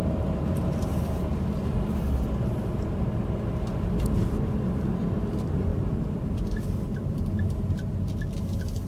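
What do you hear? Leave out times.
Car road and engine noise heard from inside the cabin while driving in city traffic.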